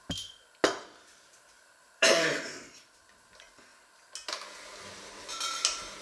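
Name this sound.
hand mixer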